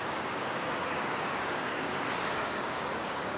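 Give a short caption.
Outdoor ambience: a steady rushing background noise with small birds chirping over it many times throughout.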